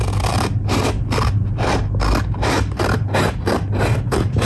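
Scissors cutting paper: a quick, even run of snips, about four a second.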